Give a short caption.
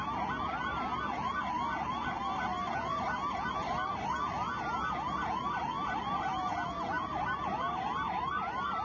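Several emergency-vehicle sirens sounding at once.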